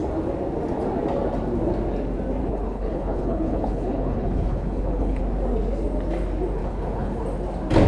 Leuven, Belgique - Old passers in the street
Old persons walking in a cobblestones street, distant sound of a quiet park.
Leuven, Belgium, 13 October 2018, 15:00